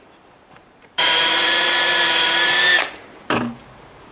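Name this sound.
drill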